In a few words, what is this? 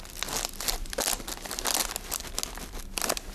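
cellophane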